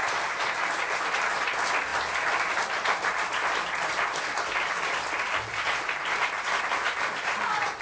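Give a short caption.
Audience applauding in a steady round of dense clapping.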